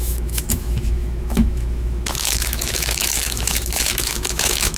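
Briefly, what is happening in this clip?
Clear plastic wrapping on a trading-card pack crinkling loudly as hands work it open.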